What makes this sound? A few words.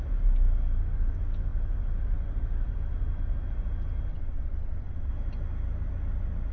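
car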